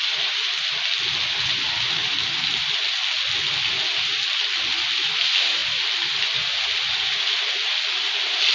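Heavy rain pouring steadily on trees and the ground: an even rushing hiss with an uneven low rumble underneath, and a brief sharper splat near the end.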